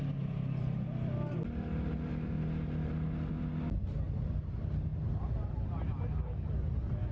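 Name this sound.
UTV engine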